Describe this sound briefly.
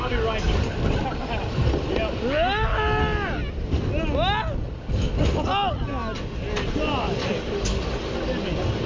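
Roller coaster ride heard from the car: a steady rumble of the car and wind on the microphone, with riders' voices whooping and calling out at intervals.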